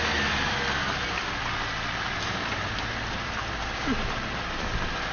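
A vehicle's engine running steadily at low revs under a steady hiss.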